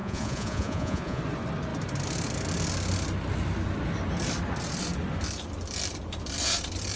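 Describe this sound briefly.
Sportfishing boat's engine running steadily with a deep hum, with irregular rattles and clicks throughout.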